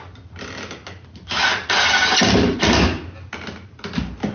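Cordless drill/driver running in a few short bursts, the loudest in the middle, driving a screw up through a plywood chair seat under thick fabric. The 1¼-inch screw is barely long enough to get through the fabric layer.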